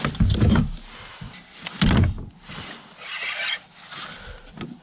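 Hollow knocks and thumps against a kayak hull, several close together near the start and one loud knock about two seconds in.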